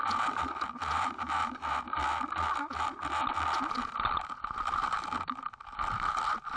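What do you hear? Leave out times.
Underwater noise picked up through a line-mounted underwater camera housing while a hooked carp pulls on the line: a steady hum of water with many scraping clicks and knocks.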